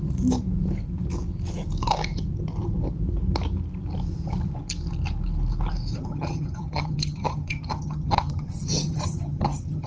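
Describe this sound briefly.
Two people chewing and biting fried chicken, with many small, sharp mouth clicks and smacks.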